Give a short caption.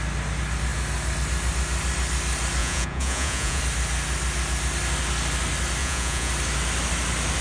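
Pressure-washer jet hissing as it sprays the soap-covered body of a pickup, over an engine running steadily with a fast low pulse.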